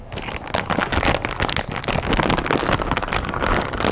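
Thin clear plastic bag crinkling and rustling continuously as a welding ground clamp and its cable are pulled out of it by hand.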